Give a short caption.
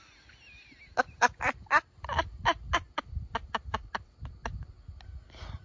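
A duck quacking.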